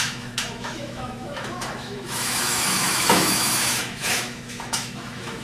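Cordless drill driving a self-drilling screw into the fixture channel: one run of about two seconds starting nearly two and a half seconds in, dropping in pitch partway through, with a few sharp clicks and knocks of handling before and after.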